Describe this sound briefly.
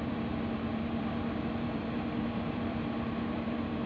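Diesel locomotive's engine running steadily, a constant drone with a strong hum.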